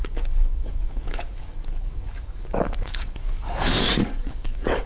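Close-miked mukbang eating of a soft chocolate-filled cocoa bread: a bite about four seconds in, with wet chewing and mouth clicks around it, over a steady low hum.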